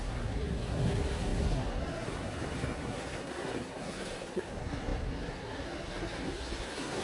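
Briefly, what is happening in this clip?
Sea waves washing and splashing against the concrete tetrapods of a breakwater, with wind buffeting the microphone in uneven low gusts.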